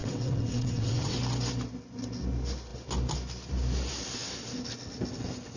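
A low steady hum, with two sharp clicks close together about two and a half seconds in.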